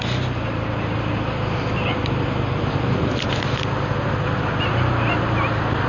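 Vehicle engines idling at an intersection, a steady low hum with traffic noise, heard from inside a car. A few sharp clicks come just past the middle.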